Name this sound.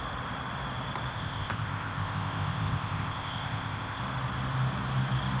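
insects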